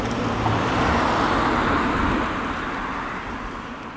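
City street traffic noise, a steady rush with a low rumble, fading out over the second half.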